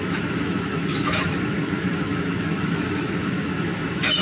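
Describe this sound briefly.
Steady low whirring rumble of a kitchen range vent fan running over a wok on the stove, with a few light metallic clinks.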